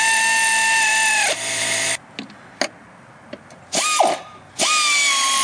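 Power drill spinning a socket to run in the alternator's top mounting bolt. The motor's steady whine sinks in pitch just before it stops about two seconds in, as the bolt takes up load. After a pause with a few clicks, it spins up again, briefly and then for a longer run.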